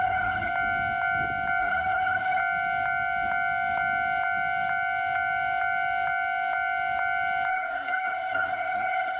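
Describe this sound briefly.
A level-crossing warning bell ringing steadily with a regular pulse while a JR 205 series electric commuter train approaches.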